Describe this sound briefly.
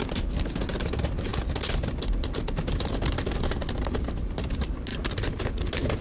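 Plastic clicks, taps and light scrapes as a PC case's front panel is handled and pressed back onto the case.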